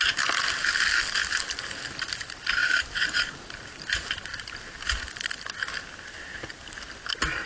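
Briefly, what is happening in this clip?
Ice axe picks striking and scraping hard, brittle ice that they barely bite into at −19 °C, with metal climbing gear clinking. Sharp knocks come at irregular intervals.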